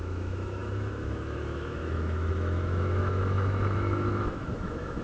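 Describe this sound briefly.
Honda CG 160 Fan's single-cylinder four-stroke engine pulling as the motorcycle rides along.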